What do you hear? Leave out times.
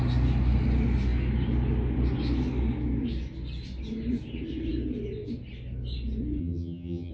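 Pigeons cooing over and over, with scattered small chirps above them.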